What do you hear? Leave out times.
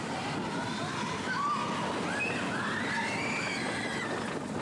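Mine-train roller coaster train running along its steel track, a loud, steady noise of wheels and cars.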